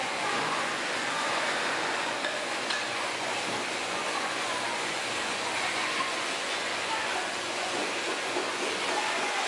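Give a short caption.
Steady clatter of an automatic edible-oil bottle filling line running, with plastic bottle caps rattling along a cap elevator into the sorting hopper.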